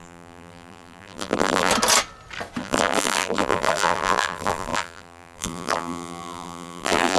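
Metal cookware and gear clattering and rattling as items are lifted out of a metal box, then a couple of clicks and the steady hiss of a Coleman propane camp stove burner. A metal kettle is set down on the stove's grate with a clatter near the end.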